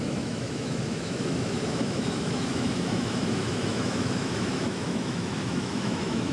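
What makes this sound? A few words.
train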